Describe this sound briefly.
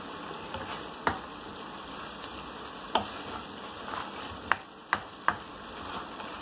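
Thick chili-garlic paste sizzling steadily in oil in a non-stick frying pan as it cooks down until the oil separates, with a black spatula stirring it and now and then clicking and scraping against the pan.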